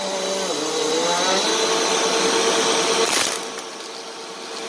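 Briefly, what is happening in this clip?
Bissell upright vacuum cleaner running.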